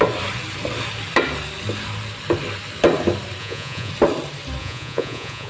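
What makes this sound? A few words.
stir-frying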